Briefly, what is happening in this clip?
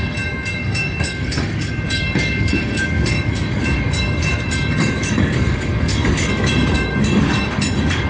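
Freight train of boxcars and covered hoppers rolling past close by: a steady rumble of steel wheels on rail with rapid clicking, and thin high-pitched squeal tones over it.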